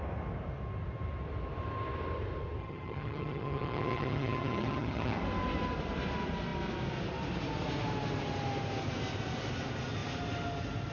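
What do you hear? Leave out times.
Boeing 777 twin-engine jet airliner climbing out after takeoff, its turbofan engines at takeoff power.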